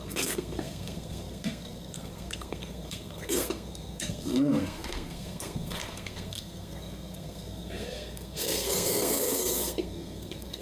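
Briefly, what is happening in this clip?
Eating noises: a spoon and chopsticks clicking now and then against ceramic bowls, with chewing.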